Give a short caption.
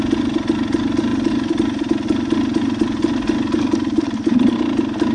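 Off-road motorcycle engine running at low revs while riding a downhill singletrack.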